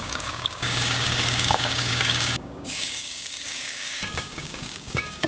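Food sizzling in a hot pan while being stirred, the sound changing abruptly about a second in and again midway, with a few light utensil clicks near the end.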